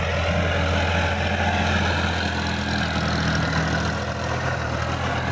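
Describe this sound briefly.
Sonalika DI-50 RX tractor's diesel engine running steadily under load as it pulls a rotary tiller through the soil, with the tiller's mechanical whir over the low engine drone.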